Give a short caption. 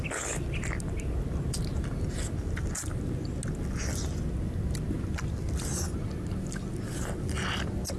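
People biting into and chewing juicy orange halves, with wet clicks and smacks scattered irregularly throughout, over a steady low rumble.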